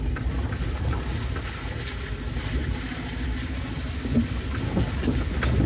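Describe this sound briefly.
A vehicle engine running steadily at low speed, a heavy low drone.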